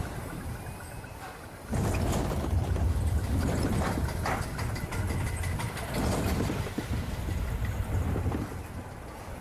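Ride noise from a spinning wild-mouse coaster car running along its steel track: a steady rumble and rattle with wind on the microphone. It gets louder about one and a half seconds in, with a few sharp clatters.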